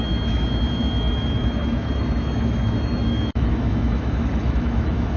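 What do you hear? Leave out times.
BTU Pyramax 125A reflow oven running: the steady whir of its convection blowers.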